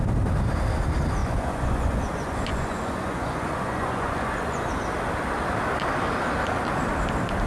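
Steady outdoor background noise with a low rumble that fades about one and a half seconds in. Faint high bird chirps and a few sharp isolated clicks sound over it.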